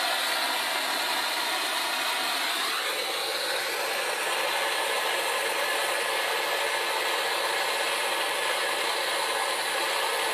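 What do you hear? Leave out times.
Handheld gas blowtorch burning with a steady hiss, heating an aluminium bracket for brazing with aluminium rod.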